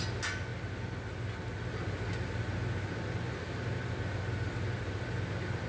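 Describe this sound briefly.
Steady low machine hum with a faint high whine, broken by a few sharp metallic clinks and taps of tools on metal.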